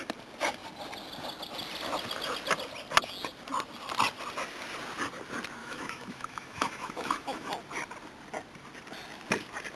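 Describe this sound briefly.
Two dogs play-wrestling, with panting and irregular short scuffling noises.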